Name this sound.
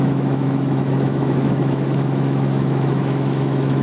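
helicopter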